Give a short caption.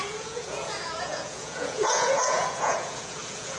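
Scattered voices and short calls from people out on a flooded street, over a low steady background.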